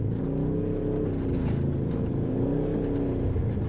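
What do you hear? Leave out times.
Polaris RZR XP 1000 side-by-side's parallel-twin engine revving up and down over and over in rock-crawling throttle bursts. The pitch rises and falls with each push of the throttle, over a low steady drone.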